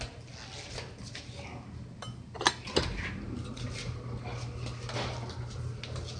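Scattered metallic clinks with two sharp clacks about two and a half seconds in, over a steady low hum.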